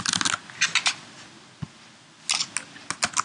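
Computer keyboard keys being pressed: a few short groups of clicks with pauses between them, then a quicker run of keystrokes near the end as a short terminal command is typed.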